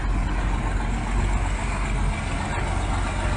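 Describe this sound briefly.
A small river ferry boat's engine running, a low rumble that swells and fades over a steady wash of outdoor noise.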